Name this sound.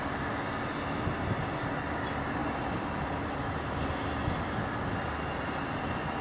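train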